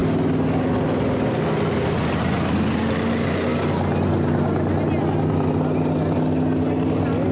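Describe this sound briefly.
Several race car engines running at low, steady speed, as cars are lined up on a dirt oval before a race, their pitch holding with small steps.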